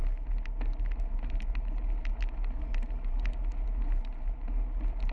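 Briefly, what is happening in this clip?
Bicycle rolling along wet pavement, heard as a loud, steady rumble of wind and road vibration on the bike-mounted camera, with tyre noise and many small clicks and taps.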